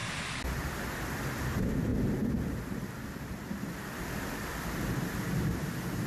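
Heavy rain pouring down in a storm, a steady hiss, with a louder low rumble about one and a half seconds in.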